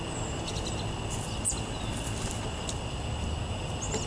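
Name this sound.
songbird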